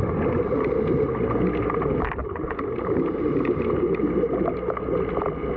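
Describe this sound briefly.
Steady underwater rumble and hiss heard through a camera's waterproof housing, with a few faint steady tones above it and no clear pauses.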